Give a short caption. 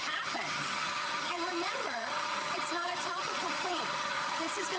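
Bissell Spot Clean Pro portable carpet cleaner's suction motor running: a steady whine with a constant rush of air as the hand tool is drawn over the carpet, extracting a spill of yogurt.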